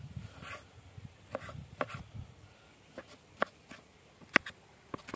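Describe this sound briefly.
Chef's knife chopping tomatoes on a wooden cutting board: about a dozen sharp, irregular knocks of the blade meeting the board.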